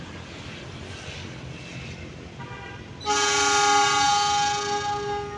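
Train locomotive's horn, a chord of several tones, starting faintly and then sounding one loud long blast about three seconds in. It tails off near the end.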